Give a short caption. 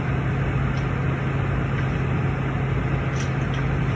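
Bucket truck's engine idling steadily, a constant low hum, with a few faint clicks scattered through it.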